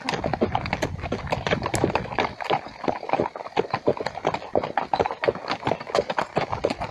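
Horses' hooves clip-clopping at a walk on a stony dirt track: an uneven run of sharp clicks, several a second, from several horses at once.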